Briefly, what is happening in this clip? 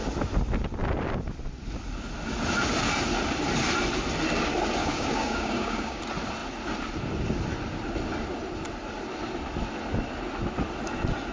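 Amtrak Auto Train's enclosed autorack cars rushing past at speed, wheels running loudly on the rails.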